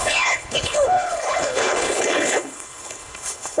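A toddler's voice, high-pitched wordless calls and squeals, with a short hissing noise about two seconds in.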